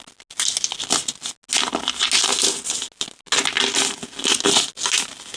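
Foil wrapper of a Kinder Surprise egg being torn and peeled off, crinkling in several spells with brief pauses, starting about half a second in.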